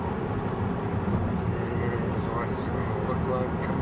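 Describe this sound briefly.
Steady engine and road drone heard from inside a car's cabin while cruising on the highway.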